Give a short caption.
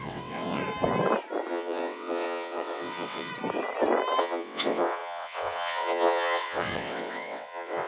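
Many overlapping voices of young softball players and spectators calling out and chattering.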